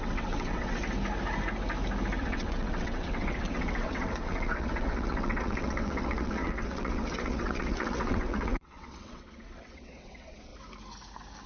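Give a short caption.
Old tractor engine running, loud and close from the driver's seat.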